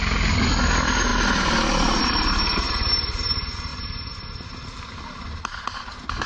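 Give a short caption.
Russian Mi-24 Hind attack helicopter passing low overhead.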